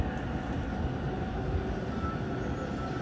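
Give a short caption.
Incheon Metro Line 1 train, an Alstom IGBT-inverter set, running at speed through a tunnel, heard from inside the car.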